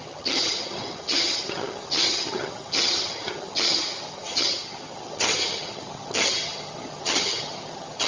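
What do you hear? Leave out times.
Rapid, forceful exhalations through the nose in Kapalabhati pranayama breathing.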